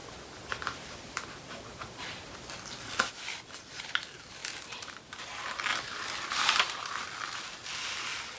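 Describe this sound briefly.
Plastic cover film on a diamond painting canvas crinkling and rustling faintly as it is peeled back by hand from the canvas's adhesive.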